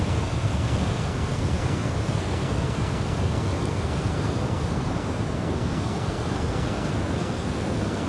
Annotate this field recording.
Tech note : Sony PCM-M10 internal microphones.